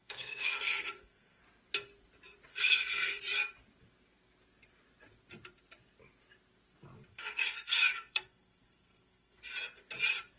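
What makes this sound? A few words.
spatula scraping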